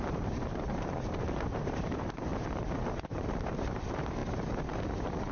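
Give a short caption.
Wind buffeting the microphone at the open window of a moving passenger train, over the train's steady running noise on the track.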